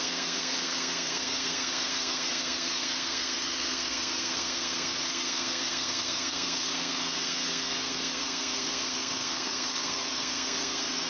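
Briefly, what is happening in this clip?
A few clicks.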